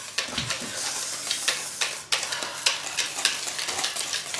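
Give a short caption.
A utensil stirring and beating in a stainless steel mixing bowl, making rapid, irregular metallic clinks and scrapes against the bowl.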